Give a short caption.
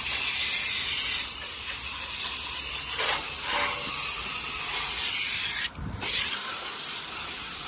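Garden hose spray nozzle jetting water through the dirty condenser coil of a Ruud/Rheem split-AC outdoor unit: a steady hiss of spraying water.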